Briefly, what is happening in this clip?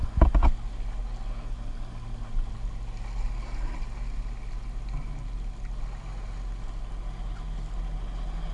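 Yamaha WaveRunner jet ski running under way, its engine drone mixed with wind on the microphone and water noise.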